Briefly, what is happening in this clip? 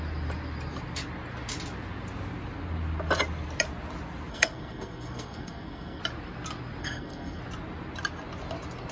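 Scattered, irregular light clicks of small metal carburetor parts being handled: throttle return springs and the throttle lever being fitted onto an S&S Super E carburetor, over a low steady hum.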